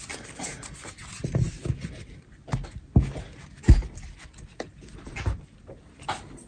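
Trading cards being handled: cards sliding and rubbing against each other as they are pulled from a stack, with scattered light taps and a soft thump about three and a half seconds in.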